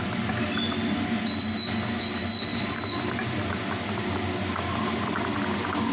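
Wooden rolling pin rolling out a stuffed paratha on a floured steel plate: soft rubbing with scattered light clicks, over a steady low hum. Two short high whistle-like tones come between about one and a half and three seconds in.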